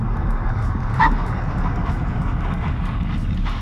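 Kia Stinger braking hard from about 100 km/h to a stop: steady tyre and road noise with a low rumble, and a short tyre squeal about a second in as the brakes bite.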